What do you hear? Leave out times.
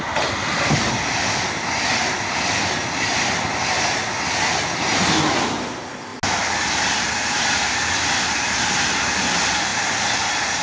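ICE high-speed trains passing through a station at speed.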